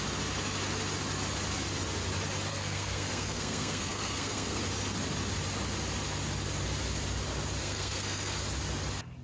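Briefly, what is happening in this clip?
Self-serve car wash high-pressure wand spraying water over a car, a steady hiss over a low hum.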